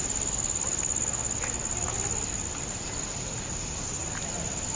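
Steady high-pitched drone of insects in the surrounding vegetation, running unbroken, with a few faint taps underneath.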